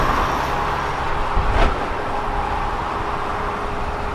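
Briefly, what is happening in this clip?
Heavy truck engine running as a prime mover pulls two tipper trailers slowly through an intersection, over steady road traffic.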